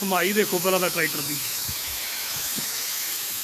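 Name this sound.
hiss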